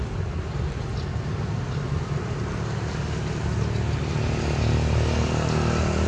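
A motor engine running steadily with a low hum, growing louder in the last couple of seconds as it comes closer.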